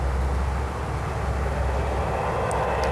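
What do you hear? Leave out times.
Steady aircraft engine noise from an airliner under tow by a TaxiBot tug.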